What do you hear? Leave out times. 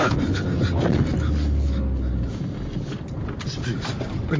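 Car interior.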